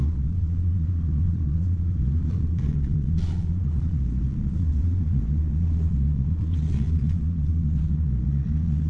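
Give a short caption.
Steady low rumble of a small restaurant's background noise, with a few faint clicks and clinks scattered through it.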